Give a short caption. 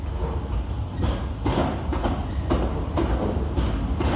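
Southeastern Class 466 and Class 465 Networker electric multiple unit running into the platform, its wheels clicking steadily over the rail joints as it passes.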